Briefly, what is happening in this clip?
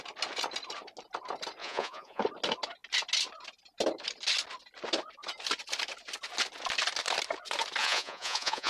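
Irregular knocks, clanks and short scrapes of hand work on a glued-up hardwood board: the screw press being loosened, metal bar clamps handled, and dried glue scraped off with a putty knife.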